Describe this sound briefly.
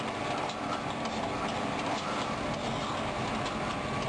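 Automatic tea-bag packing machine (thread-and-tag type) running: a steady, dense mechanical clatter of its moving parts, with rapid ticking throughout.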